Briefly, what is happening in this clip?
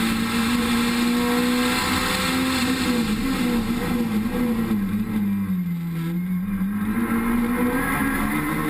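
A rally car's engine is heard on board at speed, holding a steady high note.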